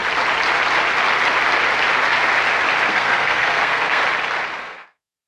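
A large audience applauding steadily, with the sound cut off abruptly about five seconds in.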